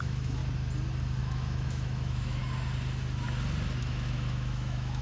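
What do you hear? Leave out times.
A steady low mechanical hum, even in pitch and level, with a few faint clicks over it.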